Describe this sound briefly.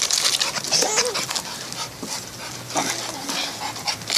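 American Staffordshire Terrier panting hard in short rapid breaths.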